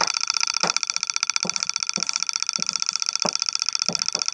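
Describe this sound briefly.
Chalk on a blackboard as someone writes: a string of irregular short taps and scratches.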